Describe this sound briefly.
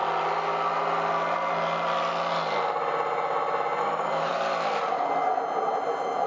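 Simulated tank engine sound from a Benedini sound card in an RC SU-100 model, played through its small onboard speaker. It runs steadily while the revs rise and fall several times, along with the clatter of the model's tracks on the wooden floor as it drives.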